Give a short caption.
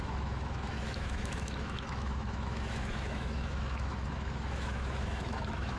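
Boat engine running steadily under a wash of water and wind noise.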